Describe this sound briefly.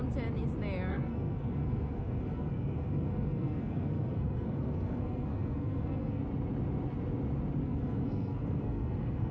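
Steady road and engine noise inside a moving car's cabin, with a few snatches of quiet conversation.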